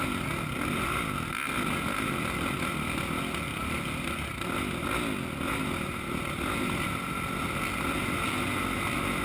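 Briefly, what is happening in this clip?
Motocross bikes idling and blipping their throttles at the starting gate.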